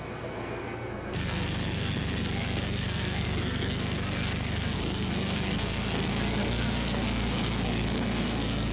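River boat's engine running at a low idle, then from about a second and a half in a louder, harder-running engine with water churning and rushing past as the boat gets under way.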